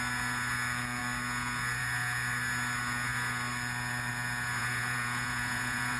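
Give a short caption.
Parkzone Radian Pro RC glider's brushless electric motor and propeller, heard from a camera on board the plane.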